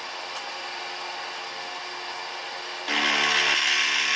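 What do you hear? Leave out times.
Clicks and knocks as a large 2-flute end mill is fitted into the collet of a Tree vertical milling machine.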